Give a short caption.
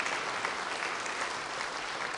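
Concert-hall audience applauding.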